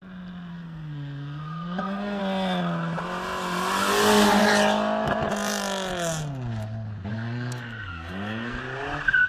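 Suzuki Swift rally car driven hard past at close range, its engine revving up and dropping through gear changes, loudest as it passes. Toward the end the revs dip and climb several times in quick succession as it works through a turn.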